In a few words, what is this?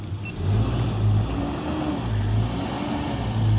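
vehicle engine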